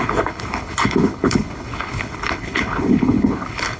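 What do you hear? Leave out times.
Hands squeezing and crumbling damp, powder-coated clumps in a bowl of white powder: an irregular run of crunching, crackling squishes with scattered sharp snaps.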